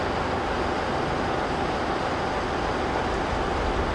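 A train of Pullman coaches rolling slowly along a station platform, a steady low rumble that grows a little louder near the end.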